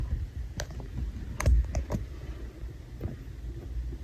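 A few faint, short clicks and light handling noise, the most distinct just before one and a half seconds in.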